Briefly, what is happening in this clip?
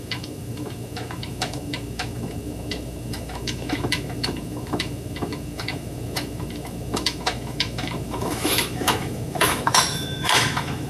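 Scattered light metallic clicks and taps of an 8 mm Allen key working the belt tensioner bolt out by hand.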